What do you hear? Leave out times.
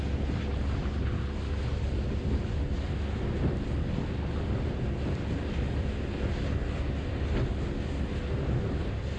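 Motorboat running at speed: a steady engine drone under rushing water from the hull and wake, with heavy wind buffeting on the microphone.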